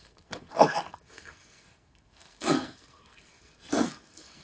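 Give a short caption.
A man gagging, coughing and dry-heaving into a plastic bag, about twenty short bursts.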